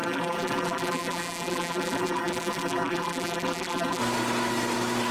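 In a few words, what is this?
treadmill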